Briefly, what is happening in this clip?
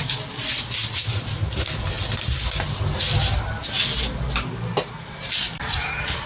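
Thin plastic supermarket carrier bags rustling and crinkling as they are handled, in quick irregular crackles.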